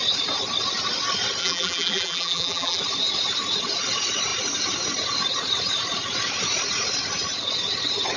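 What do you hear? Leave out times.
Band saw running and cutting through a wooden board, a steady high-pitched whine of the blade over the noise of the cut.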